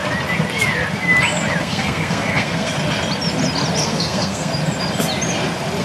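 Small birds chirping and singing, many short chirps and trills, over a steady low rumble.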